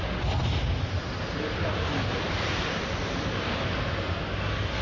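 Ice hockey arena ambience: a steady hum and hiss of the rink hall with faint distant voices, and a single sharp thump about half a second in.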